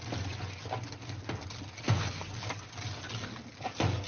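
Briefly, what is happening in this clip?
Twin-shaft shredder's cutter discs crushing hard plastic scrap: irregular cracking and clattering over the steady low hum of the drive, with a few louder cracks.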